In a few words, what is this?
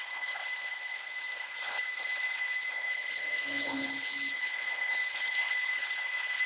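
electric blower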